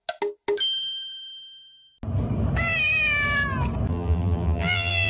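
A silver tabby cat meowing twice, each meow long and falling in pitch, over a steady low hum. Near the start, a few quick knocks end in a ringing ding.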